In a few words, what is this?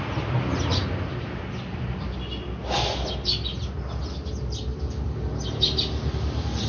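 parakeet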